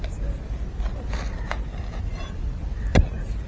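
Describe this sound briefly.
A digging bar striking hard, stony soil.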